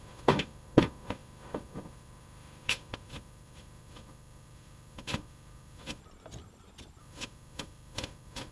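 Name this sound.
bracket screw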